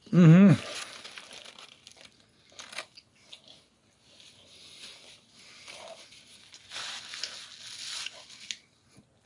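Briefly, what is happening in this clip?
A mouthful of fried chicken sandwich being chewed with faint crunches, alongside the crinkle of its aluminium foil wrapper and a paper bag.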